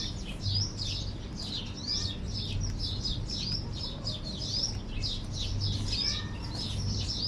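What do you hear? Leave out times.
Many small birds chirping continuously.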